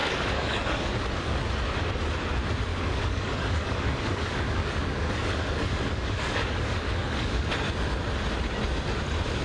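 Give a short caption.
A heavy freight train of tank cars rolling past: a steady rumble of steel wheels on the rails, with light clicks and rattles from the cars.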